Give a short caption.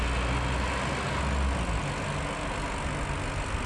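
Road traffic.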